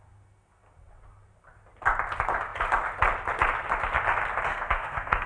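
Audience applauding, starting suddenly about two seconds in after a quiet pause.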